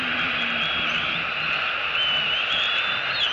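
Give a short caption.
Thin, wavering high-pitched whining calls of bald eaglets begging for food.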